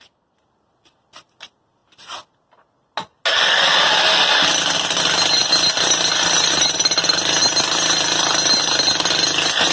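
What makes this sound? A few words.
jackhammer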